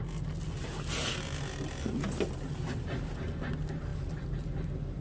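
Wind buffeting the microphone, a steady low rumble, with a short louder rush of hiss about a second in and a few faint clicks.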